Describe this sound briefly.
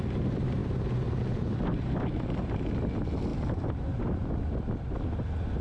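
Motorcycle being ridden on the road: a steady engine drone under wind rushing over the microphone.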